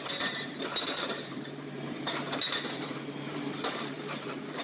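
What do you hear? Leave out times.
Excavators working broken rock: a diesel engine runs steadily under loud, irregular clattering impacts of rock and steel.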